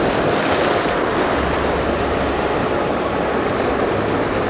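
Sea waves washing and breaking against rocks, a steady surf noise.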